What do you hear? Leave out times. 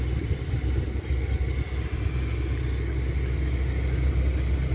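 Diesel excavator running at a railway sleeper-laying job.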